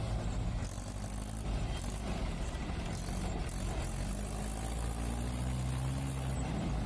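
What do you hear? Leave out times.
Mahindra 585 DI tractor's diesel engine running under load, pulling a fully loaded trolley, its pitch rising and falling as it is revved.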